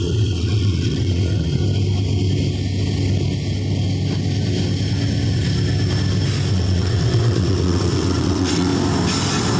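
Freight train of covered hopper cars rolling past close by: a steady, loud rumble of steel wheels on rail. Near the end a high-pitched wheel squeal joins in as a mid-train diesel locomotive comes alongside.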